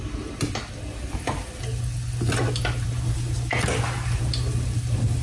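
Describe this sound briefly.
A single wonton deep-frying in hot vegetable oil in a wok: a quiet sizzle with scattered sharp crackles and pops.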